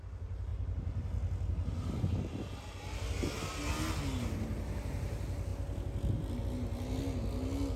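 Dirt bike engine running and revving as the bike wheelies through shallow flood water, its pitch rising and falling twice. A hiss of water spray swells to its loudest about halfway through as the bike passes close by.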